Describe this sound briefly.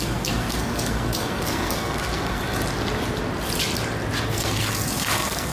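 Stiff hand scrub brush scrubbing a soapy rug lying on a stone floor, with rapid back-and-forth strokes through the wet foam.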